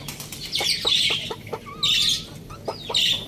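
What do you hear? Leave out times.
Chickens feeding: soft clucks among many quick, sharp pecking taps.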